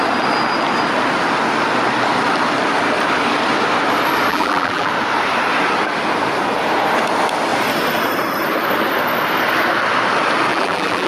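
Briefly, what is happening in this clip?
Steady city street traffic noise with no clear rise or fall, and a single short click late on.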